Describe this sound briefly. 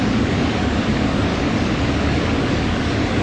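A harbour ferry's wake churning and splashing behind the stern, over the steady low rumble of its engines, with wind.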